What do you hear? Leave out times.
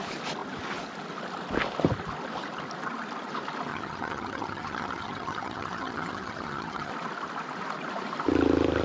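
Small spring water trickling steadily out of a rocky hole in moorland turf while a water bag is held in the flow.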